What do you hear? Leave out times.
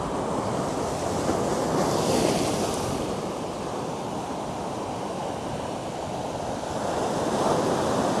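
Ocean surf breaking and washing up a sandy shore in a continuous wash that swells and ebbs.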